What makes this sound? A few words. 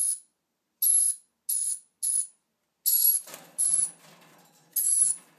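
lory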